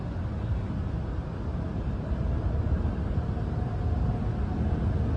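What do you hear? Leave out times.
Steady low rumble of road traffic, with a faint steady hum above it.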